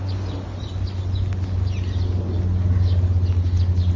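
Birds chirping in short, high calls repeated every fraction of a second, over a steady low rumble.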